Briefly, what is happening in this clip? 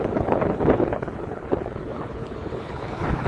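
Motorcycle engine running while riding over a dirt track, with wind buffeting the microphone.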